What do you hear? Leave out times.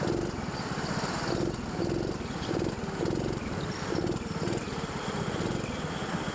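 Junior go-kart's small engine running at speed, heard close up from on board the kart, its note wavering up and down without a break.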